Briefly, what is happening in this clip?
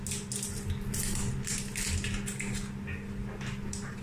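Foil wrapper of a Knorr stock cube crinkling and crackling in the fingers as it is unwrapped, in quick irregular clicks, over a steady low hum.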